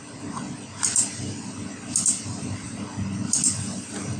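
Clicking at a computer: four quick double clicks spaced a second or so apart, over a low steady hum.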